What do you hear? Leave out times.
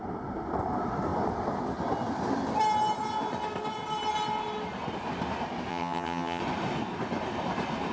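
WAP-5 electric locomotive and its express passing at speed, with wheel and rail noise and clickety-clack that swell as the train reaches the microphone and fade as the last coach recedes.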